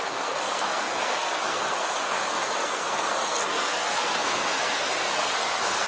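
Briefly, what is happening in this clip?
Steady, even rush of falling and running water from a desert-canyon waterfall and its creek, with no let-up.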